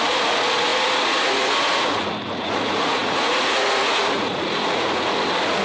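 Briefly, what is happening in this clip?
Superstock speedway car's V8 engine heard from inside the cockpit, running hard at high revs with the throttle eased off briefly several times before picking up again.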